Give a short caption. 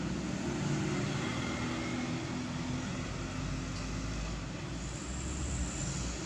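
Street traffic at a busy junction.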